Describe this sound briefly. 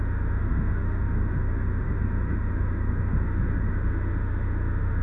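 An engine running steadily at idle, with an even low hum and no change in speed.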